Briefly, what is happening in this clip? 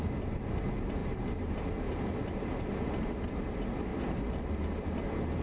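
A car driving, heard from inside the cabin: a steady, low engine and road-noise rumble that stays even throughout.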